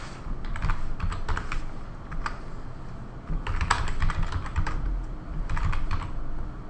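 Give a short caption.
Typing on a computer keyboard: several short bursts of keystrokes with pauses between them.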